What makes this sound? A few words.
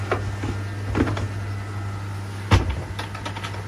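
door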